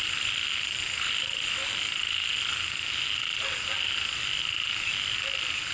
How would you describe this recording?
Frogs chirping, Dogs barking, In Wetland Park